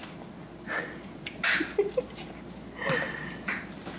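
Toddler slurping spaghetti noodles into his mouth: about four short, noisy slurps over three seconds.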